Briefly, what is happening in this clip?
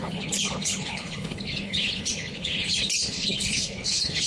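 Young roosters clucking amid busy chirping of small birds.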